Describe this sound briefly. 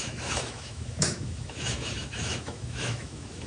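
Sticky lint roller rolled in repeated short strokes over a black fleece hoodie, a light rasping rub with each pass.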